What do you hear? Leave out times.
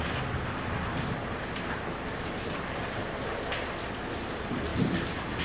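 Steady rain falling during a thunderstorm, with scattered drops ticking sharply on a nearby surface.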